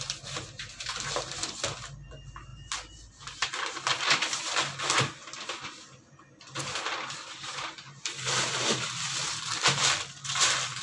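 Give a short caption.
Sheets of newspaper rustling and crinkling as they are handled, folded and pressed around a packet.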